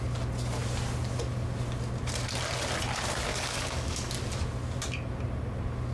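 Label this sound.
paper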